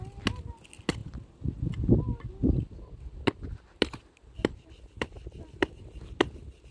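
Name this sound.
hand tool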